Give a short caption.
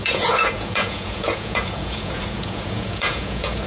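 A steel spoon stirring and scraping cashews, raisins, cumin and peppercorns frying in oil in an aluminium pressure cooker: a steady low sizzle under frequent, irregular clicks and scrapes of the spoon against the pot.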